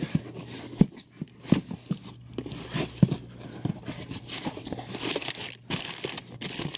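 Crumpled packing paper crinkling and cardboard rustling as a hand digs through an opened shipping box, with many irregular crinkles and small knocks over a low steady hum.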